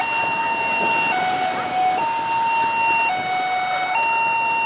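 Two-tone hi-lo siren alternating steadily between a higher and a lower note, each held about a second.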